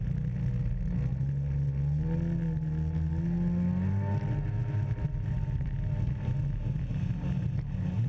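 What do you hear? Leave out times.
Jet ski engine running at speed, its pitch stepping up and dropping back several times as the throttle is worked, over rushing water and spray.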